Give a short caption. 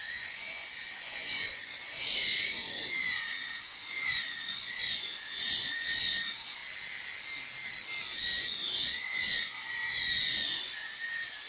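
Handheld electric power tool with a foam-backed sanding disc running steadily with a high whine whose pitch wavers slightly under load, wet-sanding a yellowed plastic motorcycle headlight lens with fine-grit sandpaper.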